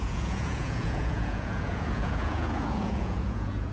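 Road traffic running along a street, with one vehicle passing close by in the middle, its noise swelling and then falling away.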